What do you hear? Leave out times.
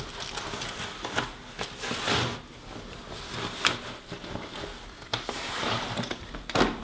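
Soft rustling and crinkling in irregular swells, with a few sharp clicks.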